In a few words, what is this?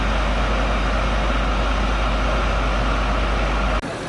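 fire engine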